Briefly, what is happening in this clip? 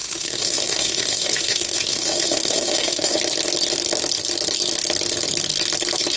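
Hot water running from a small valve outlet on a copper pipe fed by a solar batch water heater's tank, splashing steadily as a stream.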